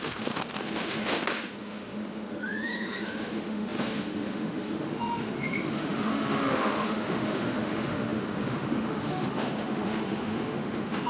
Vincennes, France - Picard
Inside the Picard Surgelés store on the avenue de Paris in Vincennes.